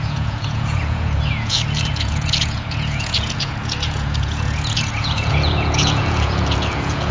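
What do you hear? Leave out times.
Cicada giving short, irregular buzzing squawks when disturbed, over a steady low hum.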